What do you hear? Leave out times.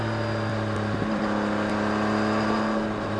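2021 Yamaha MT-09's 890 cc three-cylinder engine through its stock exhaust, under way.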